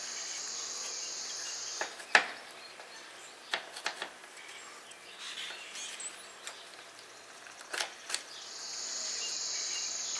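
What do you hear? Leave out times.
Scattered light metallic clicks and taps as the linkage parts of a tractor's power director clutch are handled and fitted, a few of them in quick clusters.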